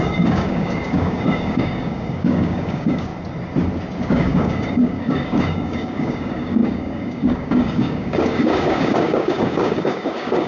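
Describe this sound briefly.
Train wheels clattering over rail joints, heard from inside a wooden guard's van on a moving train: a steady rumbling run full of short knocks and rattles.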